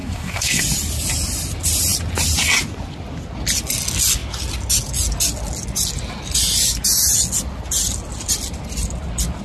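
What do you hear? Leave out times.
Homemade degreasing solution sprayed from a handheld sprayer onto the plastic casing of an air conditioner indoor unit.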